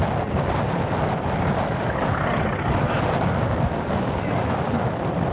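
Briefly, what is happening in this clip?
Propeller-driven aerobatic biplane flying overhead, its piston engine droning steadily.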